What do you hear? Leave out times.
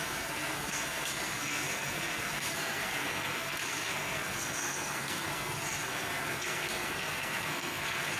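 Automatic glass bottle washing machine and its chain conveyor running steadily, with irregular sharp clicks from glass bottles knocking together on the line.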